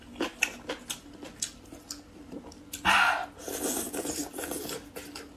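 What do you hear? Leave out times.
A person eating spicy rice noodles in broth: long noisy slurps at intervals, with wet chewing and small mouth clicks in between.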